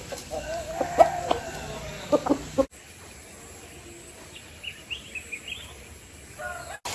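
Chickens clucking: a drawn-out call with short sharp clucks for about three seconds. After that the sound drops much quieter, with a few faint high chirps.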